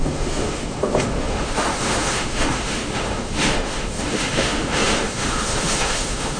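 Dry hay rustling and crackling as a hand pulls compressed flakes apart in a barrel feeder, with many small irregular crackles.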